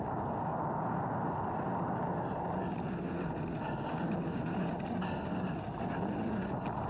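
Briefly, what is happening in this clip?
Dirt bike engine running while riding, its throttle held fairly even with no sharp revs.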